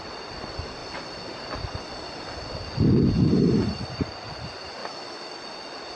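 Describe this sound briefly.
Cicadas in tropical forest droning in a steady high-pitched whine.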